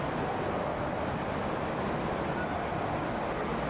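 Steady, even rushing noise, strongest in the middle range, with no distinct events or changes.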